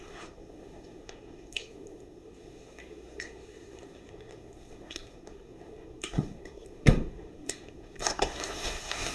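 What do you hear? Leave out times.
Close-up wet chewing and mouth sounds of a person eating fufu, egusi stew and tilapia by hand, with many small clicks and smacks.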